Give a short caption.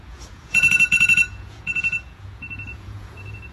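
Smartphone ringing with a trilling ringtone.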